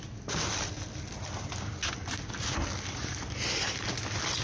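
Cardboard box and packaging being handled as a new intercooler is unpacked: scattered light knocks and a brief rustle of cardboard and bubble-wrap bags. A faint steady low hum runs underneath.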